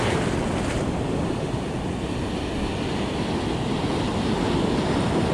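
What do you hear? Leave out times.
Ocean surf breaking and washing in close by, a steady rush that swells and eases with each wave.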